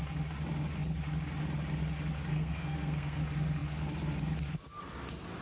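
Car engine running with a steady low rumble, which cuts off abruptly about four and a half seconds in.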